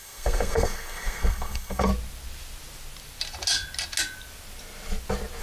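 Evergo 'Banana Fan' ceiling fan motor switching on about half a second in, with a steady low electrical hum. Sharp clicks and rattles come with the switch-on and again a few times after.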